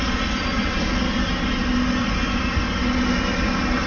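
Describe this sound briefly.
Steady mechanical hum.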